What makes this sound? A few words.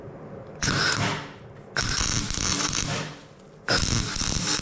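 welder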